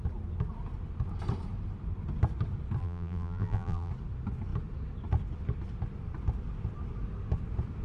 Rende Park, Bade Dist. - the ground 2
Place the microphone on the ground of the basketball court, Traffic sound, for World Listening Day 2017